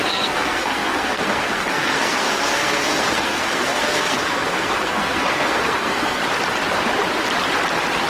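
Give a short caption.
Shallow creek water rushing steadily over stones. A small RC airboat's electric motor and air propeller whine faintly at times, rising and falling in pitch as the boat runs.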